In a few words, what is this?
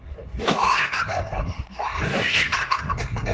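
baby laughter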